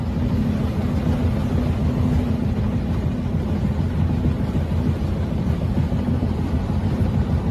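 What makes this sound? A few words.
car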